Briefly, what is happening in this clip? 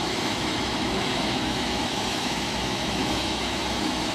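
Rescue helicopter running: a steady, loud engine whine and rotor noise with a fast low pulsing from the blades.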